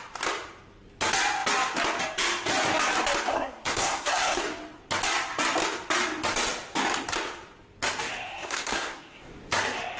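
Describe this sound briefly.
Toy foam-dart blaster firing again and again.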